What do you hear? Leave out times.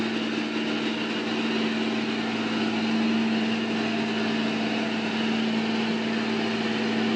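Loaded logging truck's diesel engine running at a steady low speed as it works down a muddy dirt road, getting gradually louder as it comes closer.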